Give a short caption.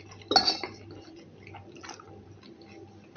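Metal fork clinking and scraping against a ceramic bowl in irregular sharp clicks, with close-up chewing of fried potatoes and eggs between them.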